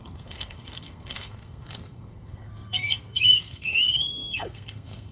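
A dog whining in high, thin notes: two short whines about three seconds in, then a longer one that drops away sharply at its end.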